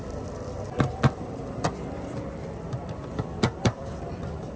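Roadside food-stall background: a steady low rumble with several sharp, irregularly spaced clacks from cooking work at the griddle and dough tray.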